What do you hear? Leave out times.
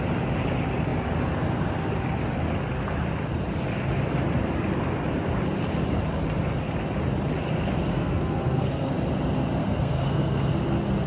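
Small waves washing onto a sandy shore, with wind buffeting the microphone. A faint low steady hum sits underneath.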